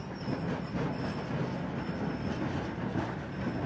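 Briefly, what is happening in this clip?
Vintage Sydney O-class tram passing close by: a steady rumble of steel wheels on the rails, with a faint high wheel squeal coming and going.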